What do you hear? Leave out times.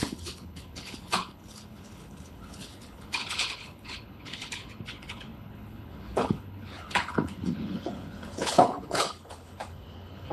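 Plastic packaging film rustling and irregular clicks and knocks of a plastic automatic chicken coop door being handled.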